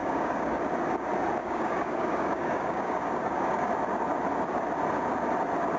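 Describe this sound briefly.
Steady, loud rush of wind and road noise buffeting the microphone of a camera mounted on the front of a moving car.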